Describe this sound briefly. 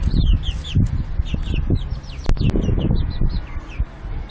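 Young chickens peeping.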